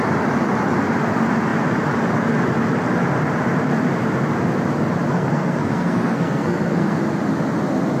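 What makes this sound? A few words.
traffic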